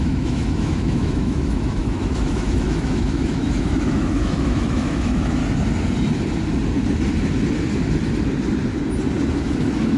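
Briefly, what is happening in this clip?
Freight train of covered hoppers and tank cars rolling past, the cars' wheels on the rails making a steady, deep rolling noise.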